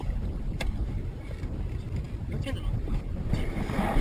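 Low rumbling wind on the microphone and water moving around a small boat, with a single sharp knock about a second in and a rise in hiss near the end.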